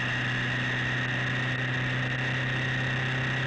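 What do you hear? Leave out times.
Motorcycle engine holding a steady drone at cruising speed.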